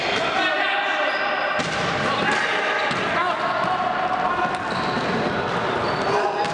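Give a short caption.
A basketball dribbled and bouncing on a hardwood gym floor, mixed with players' voices calling out, echoing in a large gym hall.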